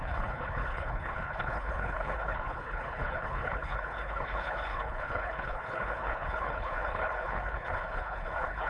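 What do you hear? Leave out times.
Steady wind rush on a bicycle-mounted GoPro at racing speed, with a continuous whir of tyres and drivetrain underneath.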